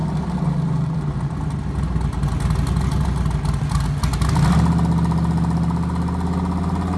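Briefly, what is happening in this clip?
Twin-turbocharged 408 cubic-inch LS3 V8 running on a chassis dyno, holding steady speeds with a few sudden changes in pitch.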